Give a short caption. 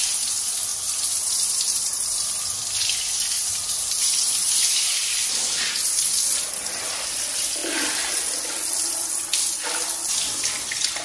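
Handheld shower head spraying water onto a tiled bathroom floor and fixtures, rinsing them down.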